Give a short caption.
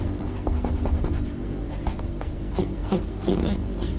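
Pencil scratching on paper in many short, quick strokes as a sketch is drawn, over a steady low hum.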